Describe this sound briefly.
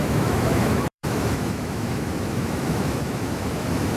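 The American Falls at Niagara heard close at its brink, water plunging onto rocks in a steady, dense rush of noise.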